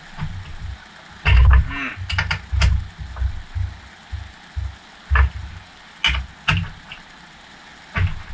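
Irregular clicks, clinks and light knocks of a socket set on battery terminal nuts as they are snugged up by hand, some coming in quick little groups, the loudest about a second in.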